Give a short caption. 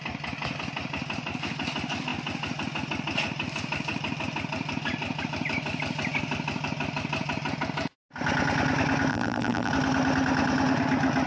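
Kubota two-wheel walking tractor's single-cylinder diesel engine chugging steadily as it pulls a loaded straw trailer.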